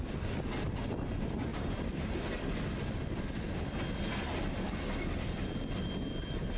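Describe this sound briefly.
Loaded coal hopper cars of a long freight train rolling steadily past, wheels clattering on the rails, with wind buffeting the microphone.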